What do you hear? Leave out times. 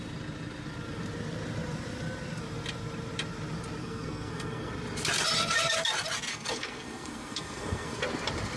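Tractor ploughing: a steady engine hum under a low rumble, with scattered ticks and clicks as soil and clods scrape over the steel plough bodies.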